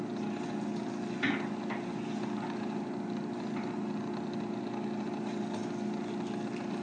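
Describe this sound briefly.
Kitchen knife cutting a mahi mahi fillet on a plastic cutting board.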